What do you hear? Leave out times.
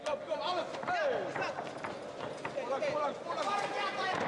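Indistinct voices of people talking and calling out.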